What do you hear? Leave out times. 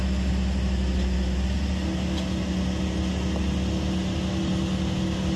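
A large engine running steadily with a deep hum.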